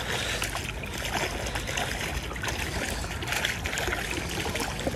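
Steady rush of a creek's flowing water over shallow riffles.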